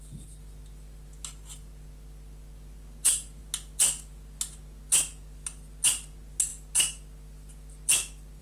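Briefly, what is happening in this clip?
Small hand-tool and handling sounds on a workbench.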